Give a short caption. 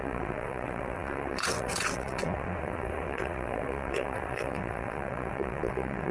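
Cooked crab shell cracking and snapping as it is pulled apart by hand and the meat picked out: a scatter of short, sharp snaps and crackles.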